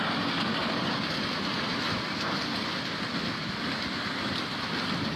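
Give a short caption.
Steady, loud rush and rumble of a muddy flash flood flowing down a rocky riverbed, carrying logs and branches, with faint scattered knocks.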